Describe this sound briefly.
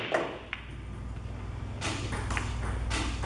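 Pool break.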